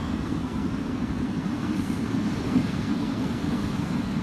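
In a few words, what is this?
train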